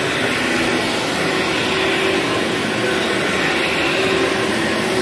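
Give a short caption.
Workhorse upright vacuum cleaner running steadily as it is pushed over carpet, its motor holding one steady tone.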